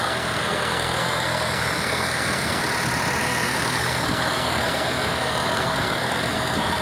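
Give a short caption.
Massey Ferguson 9500 tractor's diesel engine running steadily under load while pulling a duck-foot tiller through the soil.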